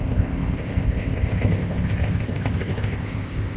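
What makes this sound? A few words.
engine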